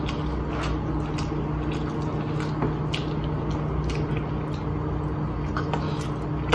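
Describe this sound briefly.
A person chewing chicken with scattered small mouth clicks and smacks, pulling meat off a whole chicken by hand, over a steady low hum.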